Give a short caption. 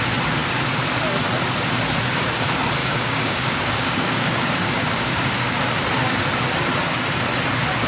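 Small waterfall pouring over a low stone step into a shallow rocky pool, a steady splashing rush of water heard close up.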